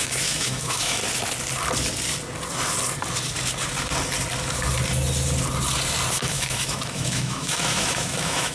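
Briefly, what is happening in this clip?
Hands crumbling dry handmade sand balls into a tub of wet sand-water: continual gritty crunching and crackling as the clumps break, with crumbs and powder dropping onto the water.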